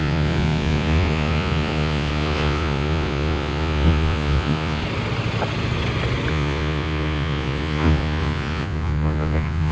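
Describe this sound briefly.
Toyota Tacoma pickup engine running at low revs while the truck crawls over rocks on a dirt trail, with several sharp knocks and crunches of tyres and underbody on rock.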